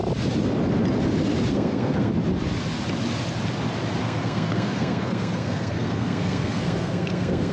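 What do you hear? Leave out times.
Wind buffeting the microphone and water rushing past the hull of a fishing boat under way at speed, with the steady drone of the boat's engine underneath.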